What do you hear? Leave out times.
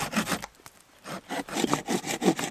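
Wooden pallet boards being dragged, shifted and knocked into place on a dirt floor: a long run of sharp wooden knocks and scraping rubs.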